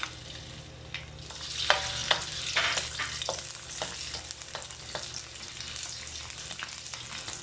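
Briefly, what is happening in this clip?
Sliced ginger sizzling and crackling in hot oil in a stainless steel wok as it is stirred with a spoon.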